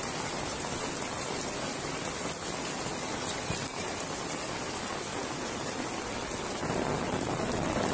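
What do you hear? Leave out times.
Heavy rain falling steadily, a dense even hiss of countless drops on ground and roofs.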